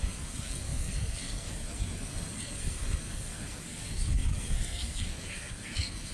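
Birds singing over a low rumble of handling noise while a gloved hand sifts through loose soil. There is a heavier thump about four seconds in, and a quick run of high chirps near the end.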